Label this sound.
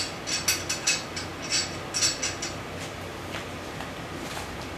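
ratchet wrench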